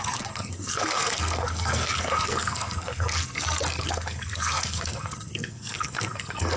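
Shallow seawater splashing and trickling in irregular sloshes, as someone wades through it hunting crabs.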